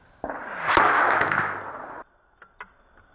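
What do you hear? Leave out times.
PCP air rifle (RTI Arms Priest 2) firing.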